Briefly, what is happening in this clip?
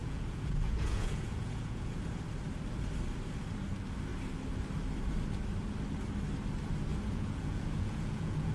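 Steady cabin noise of a vehicle driving on a rain-soaked highway: a low engine and road drone with the hiss of tyres on wet pavement.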